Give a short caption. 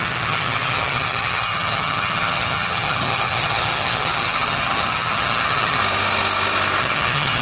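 Massey Ferguson 260 tractor's diesel engine running steadily under the heavy load of a soil-laden trolley, working hard enough to lift the front wheel. The engine note shifts up and down a few times as the load changes.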